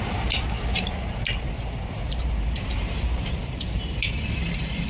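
Eating by hand: fingers squishing and mixing rice on a plate, with sharp little clicks at irregular intervals, about two a second at first, then sparser.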